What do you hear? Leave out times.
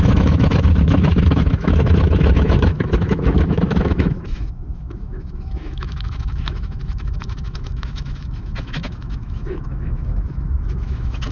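Hands at work on hardware.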